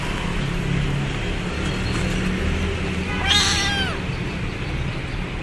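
Young kitten meowing once, a short cry that rises and then falls in pitch, about three and a half seconds in.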